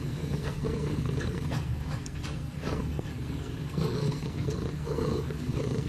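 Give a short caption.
Domestic cat purring steadily and continuously, close up, while it is being stroked.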